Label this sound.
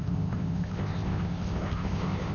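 outboard motor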